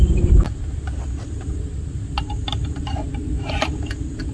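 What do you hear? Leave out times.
A backpack being handled and packed on a wooden picnic table: scattered rustles of nylon fabric and short clicks and knocks of straps, buckles and gear.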